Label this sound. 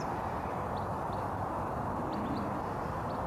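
outdoor ambience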